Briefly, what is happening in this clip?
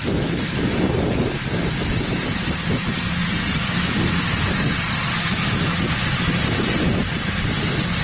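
Versatile 400 four-wheel-drive tractor pulling a Brent 882 grain cart and a John Deere S660 combine cutting soybeans, running together as one continuous, steady machinery drone with a low engine hum.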